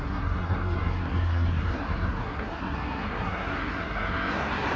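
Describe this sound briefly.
Road traffic: a vehicle passes by.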